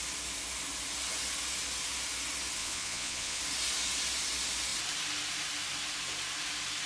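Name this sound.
sizzling food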